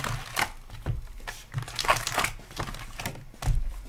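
Foil wrappers of Upper Deck hockey card packs crinkling in a series of short rustles as a handful of packs is pulled from the box and handled.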